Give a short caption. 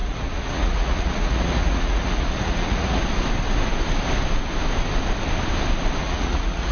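Steady rushing of a massive flood release of water jetting out of Oahe Dam's outlet tunnels into the stilling basin, with wind buffeting the microphone.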